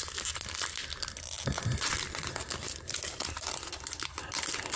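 Foil trading-card pack being torn open and crinkled in the hands: a rapid run of sharp crackles, with the loudest tears about two seconds in and again near the end.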